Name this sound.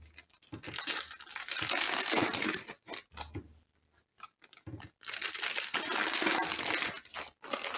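card pack wrapper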